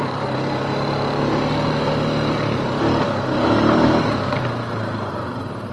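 Yamaha Grizzly 350 quad's single-cylinder four-stroke engine pulling up a slope. It runs steadily, swells briefly about two and a half to three and a half seconds in, then drops away and is quieter near the end as the quad loses speed on the climb.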